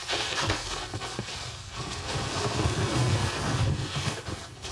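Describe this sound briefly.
Bedcovers rustling as a person throws off a duvet and climbs out of bed.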